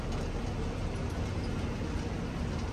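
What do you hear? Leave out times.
Haryana Roadways bus under way: steady engine drone and road noise, as heard from inside the bus.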